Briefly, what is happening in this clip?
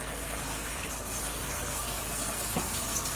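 Water running steadily from a tap, filling a container to top up the water bath of a Luvele yogurt maker.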